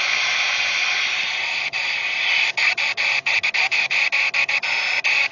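Stryker SR-955HPC 10-meter transceiver hissing with band static through its speaker while on receive. From about three seconds in, the hiss cuts out briefly about five times a second as the channel selector is clicked rapidly through the channels.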